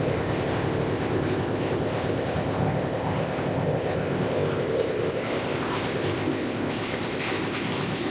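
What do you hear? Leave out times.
Dirt-track race cars' engines running on the clay oval, a loud, steady engine noise with no let-up.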